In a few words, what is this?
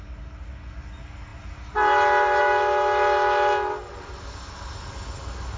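train horn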